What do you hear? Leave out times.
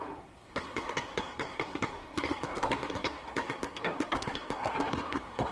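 Paintball markers firing sharp pops in quick runs of two to five shots, repeated through the whole stretch, with paintballs smacking against the wooden bunkers.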